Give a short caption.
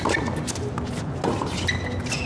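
Tennis rallies on a hard court: sharp racket-on-ball strikes going back and forth, with shoe squeaks.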